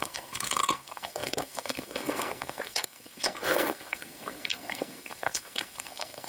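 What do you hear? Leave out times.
Close-miked chewing of braised seafood and bean sprouts, with many sharp, irregular crunches and wet mouth sounds.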